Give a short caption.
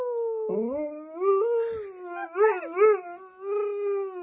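Alaskan Malamute howling one long, wavering howl.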